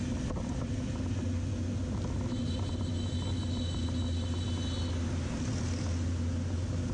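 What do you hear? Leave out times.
Motorbike engine running at steady road speed with road and wind rumble, heard from a camera riding on the bike in street traffic.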